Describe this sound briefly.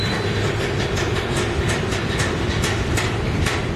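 Freight train's intermodal well cars loaded with trash containers rolling past: a steady low rumble of wheels on rail.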